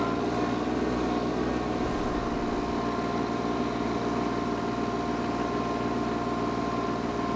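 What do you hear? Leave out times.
Compact diesel tractor engine running steadily under light load as the tractor drives along pulling a 3-point sprayer.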